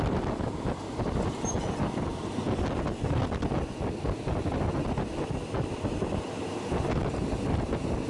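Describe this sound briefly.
Passenger train running at speed, heard through an open carriage window: a steady, loud rumble of wheels on rails, with many small clicks and knocks throughout.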